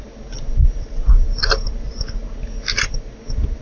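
A few faint computer mouse clicks, scattered and brief, the clearest about one and a half seconds in and near three seconds, with a couple of soft low thumps in between.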